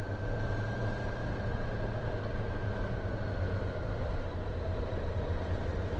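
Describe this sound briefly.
Kawasaki ZX-10R's inline-four engine running steadily while riding at town speed, its note rising and falling gently with small throttle changes.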